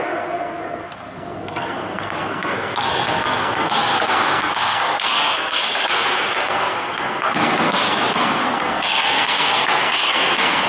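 Table tennis ball clicking off the bats and a Donic table in a rally: a quick run of sharp taps, several a second, from about one and a half seconds in.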